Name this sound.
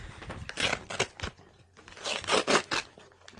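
paper wrapper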